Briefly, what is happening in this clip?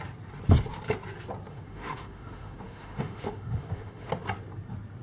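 Pages of a paperback activity book being opened, turned and flipped by hand: paper rustling and flapping with irregular taps and soft thumps of the book and hands on a table.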